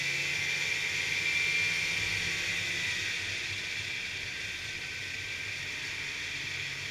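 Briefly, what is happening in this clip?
Snowmobile running steadily along a trail, heard from the rider's seat.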